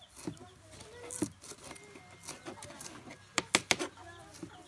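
Kitchen knives chopping tomatoes and cilantro on a plastic cutting board: irregular sharp knocks, with a quick run of three about three and a half seconds in. Hens cluck in the background.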